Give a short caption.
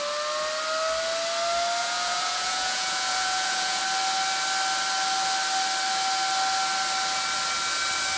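24-volt BYD battery-pack cooling fan spinning up on a 19-volt laptop power supply.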